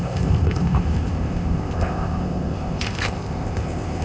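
Steady low rumble of wind buffeting a chest-mounted action-camera microphone, with a short sharp noise about three seconds in.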